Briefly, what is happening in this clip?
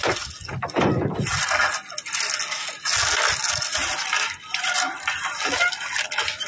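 Wet fishing net being hauled hand over hand over the side of a wooden boat: rustling and scraping of the net, with a few sharp knocks.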